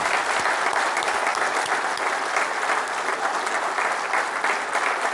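An audience applauding: many people clapping their hands together at a steady level.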